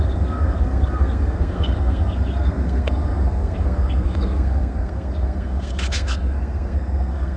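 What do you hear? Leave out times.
Distant diesel freight train approaching.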